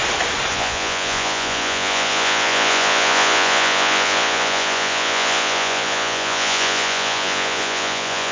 Punto Franco Nord, Trieste, Italy - intense rain in hall
waiting for the rain to end
(SD702, AT BP4025)